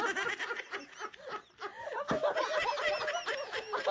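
A small group of men and women laughing hard together, in rapid repeated bursts of giggling and laughter.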